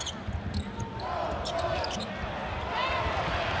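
Basketball dribbling on a hardwood court and sneakers squeaking in short chirps as players cut and lunge, over steady arena crowd noise.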